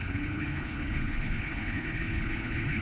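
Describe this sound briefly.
Car driving along a road: steady engine and tyre noise.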